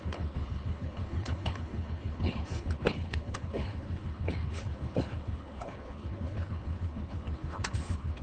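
Seated leg-curl machine worked through slow reps: scattered light clicks and knocks from the weight stack and moving arm, over a low steady hum.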